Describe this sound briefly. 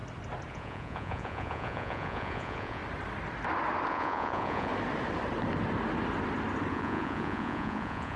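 Steady engine and traffic noise with a low rumble.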